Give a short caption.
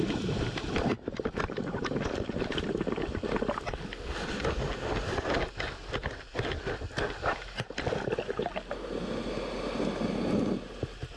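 Underwater bubbling and gurgling from a diver's exhaled air, with water noise against the camera.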